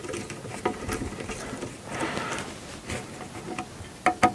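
Light clicks and scraping of a hand screwdriver and small screws being worked into aluminium frame plates, with two sharper metal clicks close together near the end.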